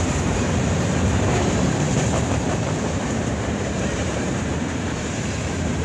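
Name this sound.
freight train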